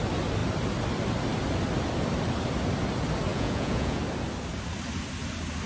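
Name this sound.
waterfall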